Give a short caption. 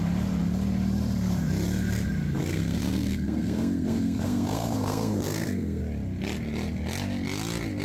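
ATV engine running and revving up and down repeatedly as it is ridden, with scattered knocks and rattles.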